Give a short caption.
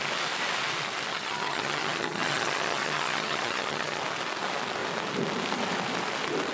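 Steady rain falling on a beach, with waves breaking at the shore.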